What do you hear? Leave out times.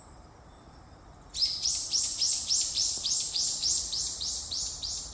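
Birds chirping.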